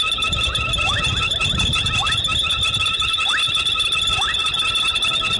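Night chorus of frogs at a waterhole: steady, pulsing high trills at several pitches, crossed by short rising whistled calls repeated irregularly many times.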